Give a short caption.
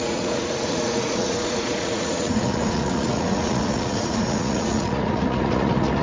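Leather heel base held against the sanding wheel of a shoe finishing machine, a steady rasping grind over the machine's motor hum as the heel is sanded level.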